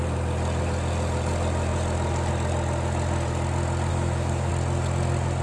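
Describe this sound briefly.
Ferrari 599 GTO's V12 idling, a steady low drone that settles in about half way through, over city traffic noise.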